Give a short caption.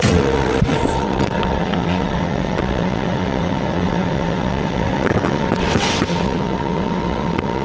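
Steady hum of an M7 railcar inside its small restroom, a constant drone with a few steady tones. Scattered sharp knocks and rattles cut through it.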